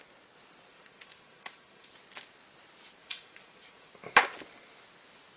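Small clicks and faint scrapes of a kitchen knife trimming the edges of hard, brittle salt soap bars, with one sharper knock about four seconds in as the knife is set down on the counter.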